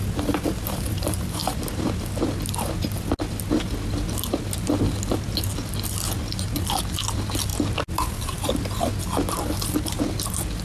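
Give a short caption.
A person biting into and chewing lumps of chalk coated in a creamy paste: a run of irregular crisp crunches and cracks.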